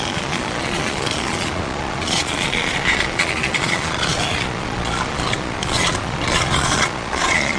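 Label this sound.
trowel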